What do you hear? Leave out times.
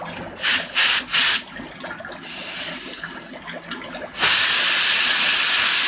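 Spray hissing from a hand-held sprayer aimed into a fog-filled sink.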